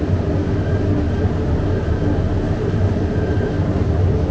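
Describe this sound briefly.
Steady loud low rumble of bakery machinery running continuously.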